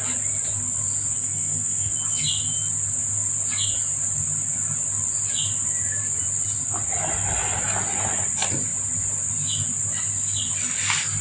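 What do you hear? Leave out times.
A steady, high-pitched drone of insects, with a low hum beneath it and a few faint clicks and rustles.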